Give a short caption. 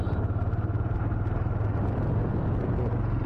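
Motorcycle engine running steadily under loud road and wind noise while riding through traffic. Several short vehicle horn honks sound along the way.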